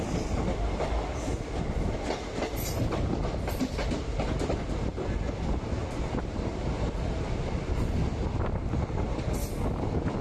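Passenger train running, heard from an open coach window: a steady rumble of wheels on rail with frequent clicks and clatter as they run over rail joints and yard points, and a few brief high-pitched wheel squeals.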